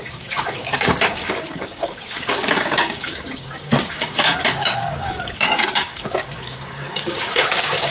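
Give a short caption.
Water running from a tap as dishes are rinsed one by one, with frequent clinks and clatters of plates and pans being handled and stacked in a metal basin.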